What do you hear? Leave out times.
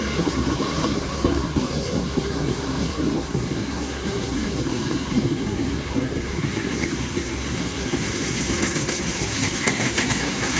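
Tracked rice combine harvester driving past close by: its diesel engine runs steadily under the rattle of its crawler tracks and threshing machinery.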